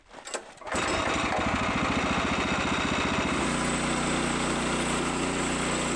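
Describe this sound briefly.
Light clicking and rattling as the mill's saw head is adjusted by hand.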